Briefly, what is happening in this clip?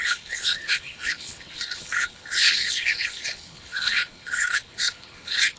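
Small spoon stirring and mashing a wet, sticky chana dal and jaggery filling in a tiny iron kadai.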